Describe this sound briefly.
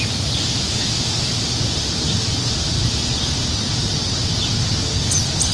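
A chorus of insects calling in the trees.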